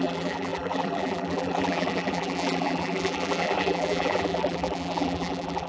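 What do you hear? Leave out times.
EH500 electric locomotive hauling a long container freight train, passing at speed.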